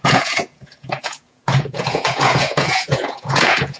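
A cardboard hockey card hobby box being opened and its wrapped packs rustling as they are pulled out and set down on a counter, in irregular bursts of crinkling and scuffing with a pause about a second in and a louder burst near the end.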